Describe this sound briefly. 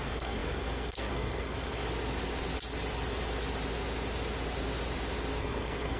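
Cordless drill with a small bit boring through the solid plastic of a fence tester's ground-probe handle. Two sharp clicks come first.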